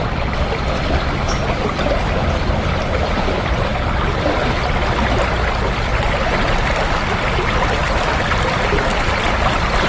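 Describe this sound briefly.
Shallow creek water rippling steadily over rocks in a riffle, heard close to the surface with a low rumble underneath.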